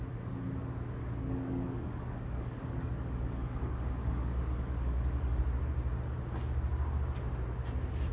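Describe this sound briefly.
Casablanca Wailea ceiling fan running on its replacement start/run capacitor: a steady motor hum under an uneven low rumble, with a few faint ticks scattered through.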